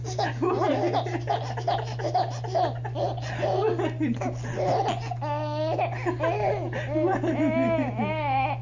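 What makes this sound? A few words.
baby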